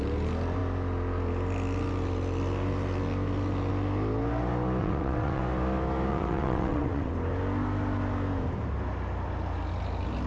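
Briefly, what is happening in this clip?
Polaris RZR Turbo S side-by-side's turbocharged twin-cylinder engine running hard, its pitch climbing and falling several times as the throttle is opened and eased, heard from inside the cab.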